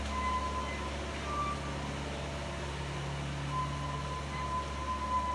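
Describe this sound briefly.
Diesel engine of a one-third scale Flying Scotsman replica miniature locomotive running steadily under way.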